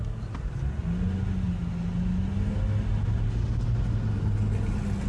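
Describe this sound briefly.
Inside a car cabin while driving slowly.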